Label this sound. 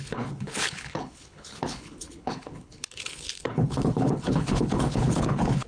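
food preparation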